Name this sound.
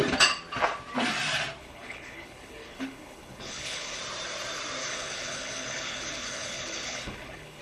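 kitchen utensils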